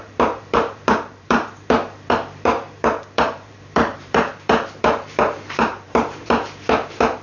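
Kitchen knife pricking holes in the raw dough top of a chicken quiche, one sharp tap with each stab, about three a second.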